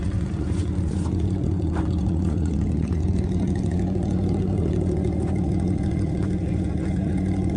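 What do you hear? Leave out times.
An off-road SUV's engine runs at a steady pitch under load.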